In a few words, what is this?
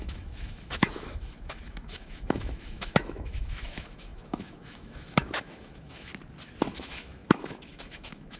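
tennis racket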